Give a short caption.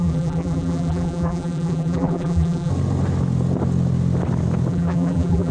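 Motorcycle engine running steadily while under way, heard from on board, over a haze of road noise.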